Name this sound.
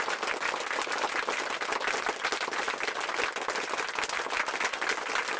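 applause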